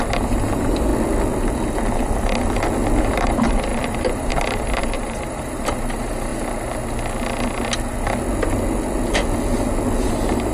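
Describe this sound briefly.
Toyota car driving slowly, heard from inside the cabin: a steady low rumble of engine and tyres on the road.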